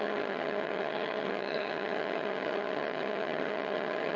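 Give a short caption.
Steady low electrical hum made of several steady tones.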